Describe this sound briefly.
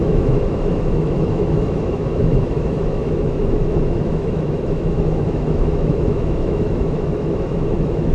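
Car cruising on an expressway, heard from inside the cabin: steady tyre and road noise with engine hum, and a faint constant high tone over it.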